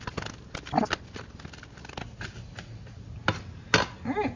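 Knife chopping fresh basil on a plate: irregular sharp taps as the blade strikes the plate, with a short voice-like sound near the end.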